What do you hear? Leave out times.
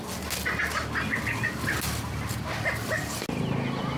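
Chickens clucking in short repeated notes, mixed with sharp snaps and rustles as leafy herb stems are picked by hand.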